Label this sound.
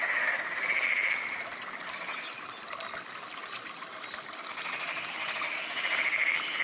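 frog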